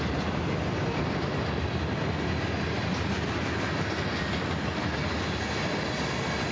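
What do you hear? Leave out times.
Manifest freight train of mixed cars (tank cars, covered hoppers, boxcars, autoracks) rolling steadily past: the even rumble and clickety-clack of steel wheels on the rails.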